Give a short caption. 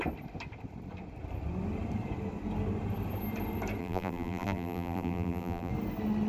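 Caterpillar wheel loader's diesel engine working steadily.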